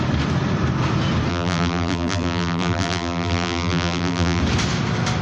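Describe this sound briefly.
Cabin noise of a Scania CityWide LF 18 articulated natural-gas city bus under way: a steady engine and road drone with many small rattles from the fittings.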